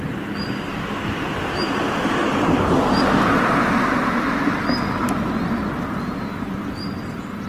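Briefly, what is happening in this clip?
Outdoor waterfront ambience: a steady low machinery hum.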